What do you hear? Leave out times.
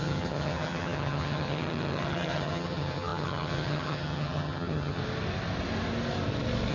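Pure stock dirt-track race cars running at racing speed around the oval, their engines revving up and backing off through the turns. The sound swells several times as cars pass close by.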